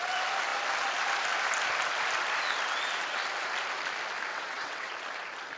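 Audience applauding, a steady patter of clapping that builds in the first second or two and then fades away toward the end.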